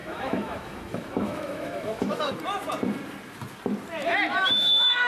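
Footballers shouting and calling to one another across a pitch with no crowd, with a few short thuds mixed in.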